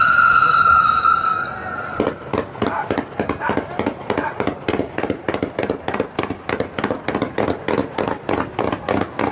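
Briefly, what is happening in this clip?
Fireworks display: scattered bangs of bursting shells.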